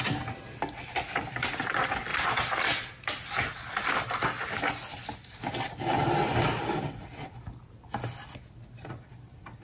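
A sheet of vellum being slid and repositioned on a plastic paper trimmer: irregular paper rubbing and rustling with small plastic clicks and taps, quieter over the last couple of seconds.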